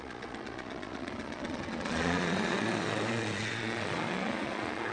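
Engine and pusher propeller of a motorized hang-glider trike flying low overhead, getting louder about two seconds in as it passes, with its pitch dropping as it goes by.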